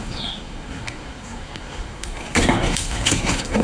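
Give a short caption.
Swiss Army knife blade slitting the tape seals of a cardboard box: faint scratching and tearing.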